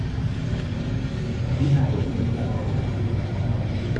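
Steady low rumble of indoor background noise with faint, indistinct voices.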